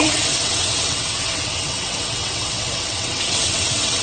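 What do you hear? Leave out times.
Kitchen tap running, measuring out water for boiling pasta.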